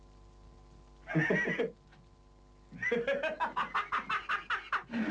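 A brief vocal cry about a second in, then a burst of rapid, rhythmic laughter, about six pulses a second, starting near the middle.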